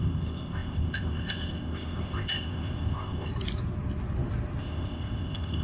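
Cutlery clinking against a plate during a meal: a few light clicks and one sharper clink about two seconds in, over a steady low hum.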